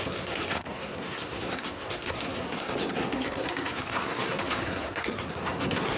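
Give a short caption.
Leather and fabric rustling and crinkling in irregular small bursts as a zippered leather bag is squeezed and turned in the hands.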